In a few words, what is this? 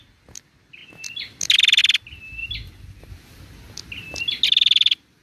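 tailorbird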